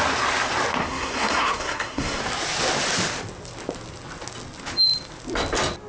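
Metal baking tray of dough-filled cups scraping as it slides along a deck oven's deck, then a few sharp metallic knocks of the baking cups near the end.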